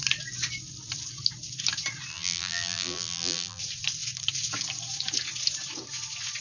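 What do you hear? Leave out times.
Potato doughnuts deep-frying in hot oil in a wok: a steady sizzle full of small crackles and pops, over a low steady hum.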